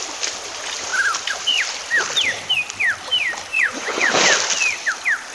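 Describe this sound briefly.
Splashing footsteps of a person and a dog wading through a shallow, flowing river, over the running water. Birds chirp on and off throughout.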